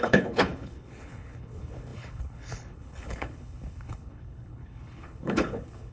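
Antique metal hand tools, among them bit braces with wooden heads, knocked and clinked as they are picked up and shifted on a wooden shelf: two sharp knocks close together just after the start, a lighter one about three seconds in, and another near the end.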